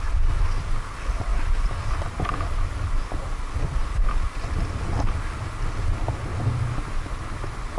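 Wind buffeting the microphone over the crunch of ski-boot steps in packed snow while climbing a bootpack, with scattered light clicks and knocks from the ski poles.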